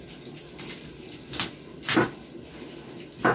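Knife cutting through a head of yellow cauliflower on a wooden cutting board: a few short cutting strokes, the loudest about two seconds in and another just over a second later.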